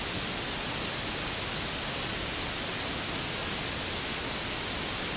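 Steady hissing crackle of an overhead high-voltage power line: corona discharge from its conductors.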